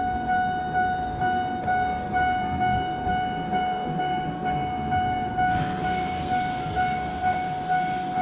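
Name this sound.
railroad crossing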